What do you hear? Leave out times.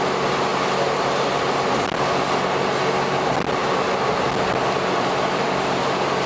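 Interior running noise of a Suzuki Every kei van with Auto Gear Shift, cruising at steady highway speed. The 660 cc three-cylinder engine drones at a steady pitch under road noise from tyres on a wet surface.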